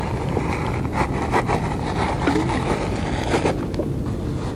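Steady low wind rumble on the microphone, with a few faint rustles and clicks between a half and three and a half seconds in from hands handling cut squid bait and fishing tackle.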